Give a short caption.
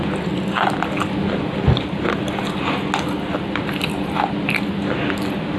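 Close-miked biting and chewing of dry clay pot pieces: irregular sharp crunches.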